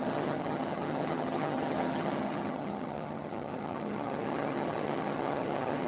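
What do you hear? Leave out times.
Class 47 diesel locomotive's Sulzer twelve-cylinder engine running, with the coaches rolling over the rails as the train comes into the platform.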